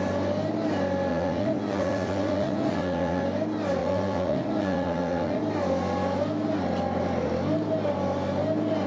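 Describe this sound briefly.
Ventrac 4520 compact tractor's 24 hp three-cylinder Kubota engine working under load as its front grapple bucket pushes against a tree stump.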